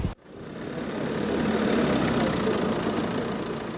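Vehicle engine running, heard as an even noise without a clear pitch that swells to its loudest about two seconds in and then fades away.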